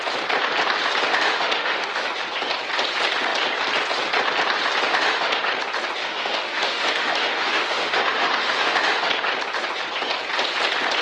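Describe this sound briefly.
The piano's last notes die away.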